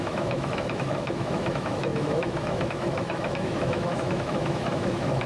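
Traditional water-driven stone grain mill running: the upper millstone turns with a steady rushing, grinding noise, and the wooden grain feeder rattles against it in quick, irregular clicks, several a second.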